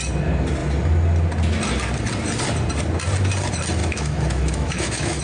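Metal spatulas tapping and scraping on a stainless steel ice cream cold plate, chopping and spreading the freezing mix in rapid, irregular clicks, over a steady low hum.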